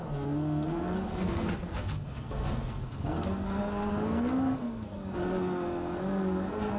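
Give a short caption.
Classic rally car's engine heard from inside the cabin, revving up and dropping back again and again as the car is driven hard through a dirt stage, with knocks and rattles from the rough surface.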